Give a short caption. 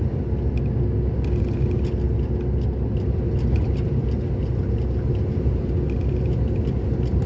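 Engine and road noise of a moving vehicle heard from inside the cab at highway speed: a steady low rumble with a faint even hum over it.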